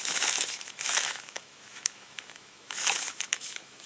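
Clear disposable plastic gloves crinkling as hands turn a 500 ml paper milk carton: three bouts of rustling with a few small clicks between them.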